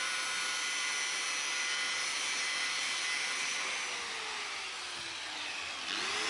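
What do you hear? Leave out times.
Electric grinder with a thin abrasive disc running at a steady whine while a steel washing-machine spin-dryer spring's cut end is pressed against it to grind it flat. The grinding hiss swells and eases as the spring is pushed on and eased off.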